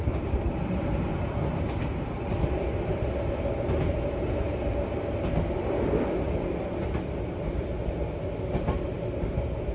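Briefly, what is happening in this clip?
Keihan 600-series electric train running, heard from inside the front of the car: a steady rumble of wheels on rail with a constant hum and occasional clicks over rail joints.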